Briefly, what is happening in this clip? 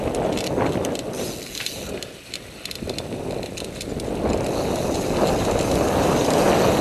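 NS Bikes Soda mountain bike riding fast down a dirt flow trail: tyres rolling over dirt with scattered clicks and rattles, mixed with wind rush on the microphone.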